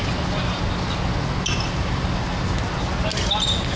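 Handball game on an outdoor court: players' voices calling faintly over a steady low rumble, with a few short high squeaks, one in the middle and two close together near the end.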